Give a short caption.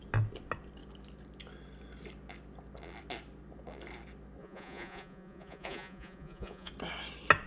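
Close-miked chewing of a chocolate chip cookie and milk.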